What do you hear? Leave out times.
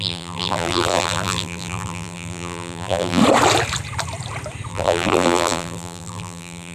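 Feet wading through shallow, muddy floodwater in a drainage channel, with a splash at each slow step.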